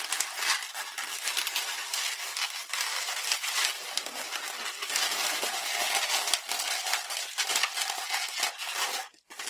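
Inflated latex modelling balloons rubbing against hands and against each other as a green 160 balloon is twisted into bubbles: a dense run of small scratchy rubbing sounds, broken by a brief silence near the end.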